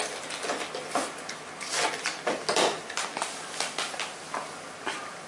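A Shih Tzu puppy eating from a bowl: irregular small clicks and knocks of its mouth and the bowl, the loudest a little under three seconds in.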